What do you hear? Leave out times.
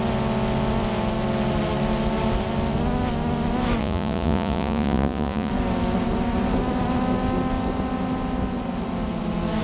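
Multirotor drone's motors and propellers buzzing steadily, close up from the camera on board; the pitch of the whine bends up and down as the throttle changes.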